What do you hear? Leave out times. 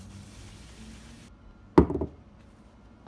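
Metal parts handled on a wooden workbench: a welder's ground clamp and a freshly welded shifter yoke.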